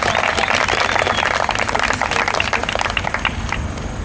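Crowd clapping, the applause thinning out to a few last claps and dying away near the end.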